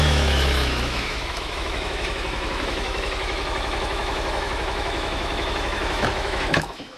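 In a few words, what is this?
motorcycle engine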